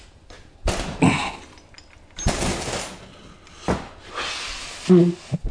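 Heavy clunks and scraping as a small-block Chevy 283 cylinder head is set down and handled on a workbench, with knocks a little over half a second in, around two and a half seconds in, and again near the end, and rustling between them.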